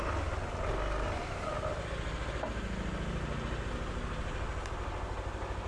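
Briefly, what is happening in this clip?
Yamaha scooter engine running at idle with a steady, even rumble.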